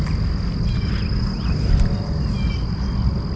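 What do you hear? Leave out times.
An insect trilling on one steady high note throughout, over a louder, steady low rumble.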